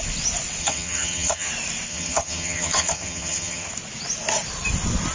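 Four sharp plastic clicks, two of them close together, as an RX100 badge is pressed onto a Yamaha RX100 side cover by hand. Low handling rumble runs under them and swells near the end, with a faint bird chirp.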